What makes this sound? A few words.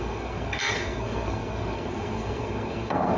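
kitchenware clinks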